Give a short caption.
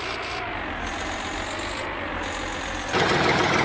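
Tractor engine idling steadily, an engine sound laid over the soundtrack of a string-pulled toy tractor.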